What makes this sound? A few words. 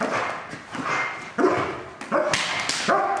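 dog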